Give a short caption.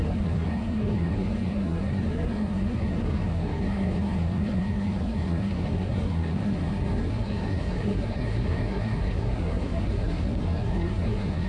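Helicopter in flight heard from inside the cabin: a loud, steady drone of engine and rotor with a strong low hum that does not change.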